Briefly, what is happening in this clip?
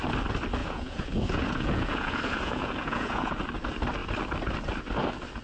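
Mountain bike riding down a dirt forest trail: wind buffeting the camera microphone over steady tyre and trail noise, with a few knocks as the bike hits rocks and roots.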